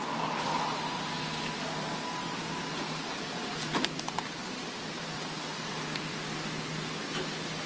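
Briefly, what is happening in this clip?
Horizontal flow-wrap packing machine running: a steady machine hum and whir.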